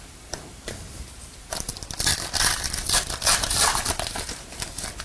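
The foil wrapper of a 2018 Donruss Baseball card pack being torn open and crinkled in the hands. It is a run of dense crackling about one and a half seconds in that lasts around three seconds.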